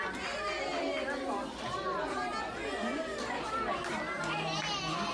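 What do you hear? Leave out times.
Many young children chattering and calling out at once, their voices overlapping.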